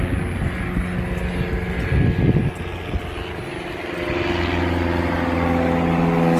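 Aircraft engine running, a steady drone of several held tones that grows louder from about four seconds in. A brief low rumble comes about two seconds in.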